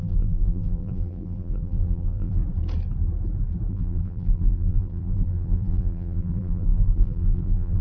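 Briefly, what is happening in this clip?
Road and tyre noise inside the cabin of a moving Fisker Ocean electric SUV: a steady low rumble with no engine note, and a few faint ticks.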